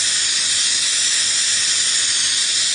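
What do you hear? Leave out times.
Oxy-fuel torch flame hissing steadily as it heats a small crucible.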